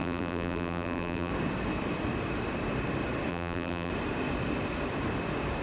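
An R160 subway car running between stations, heard from inside the car: a steady rumble of wheels on rails with a thin high whine held throughout.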